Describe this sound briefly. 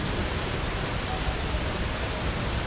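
Steady medium-intensity rain with distant thunder rolling low in the background several times.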